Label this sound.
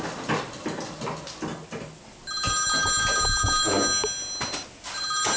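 telephone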